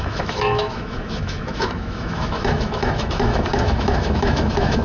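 Steel condenser fan blade hub being worked loose on its motor shaft, giving sharp metallic clicks about three times a second from about halfway through.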